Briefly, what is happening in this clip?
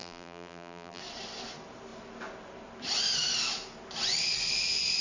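Robocam S sewer-inspection crawler's electric drive motors whining in about eight short bursts as it is driven back and forth and turned by joystick. The pitch rises as each run starts and falls as it stops.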